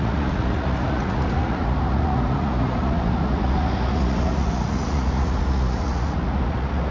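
Aerosol can of chain lubricant hissing for about two seconds near the middle as it sprays onto a motorcycle's drive chain, over a steady traffic rumble.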